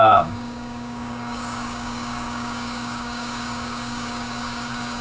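Hot air rework station blowing at full airflow while heating the board: a steady airy hiss over a steady hum, filling out a little about one and a half seconds in.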